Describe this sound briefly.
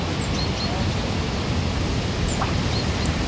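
Steady outdoor lakeside ambience, an even hiss of open air.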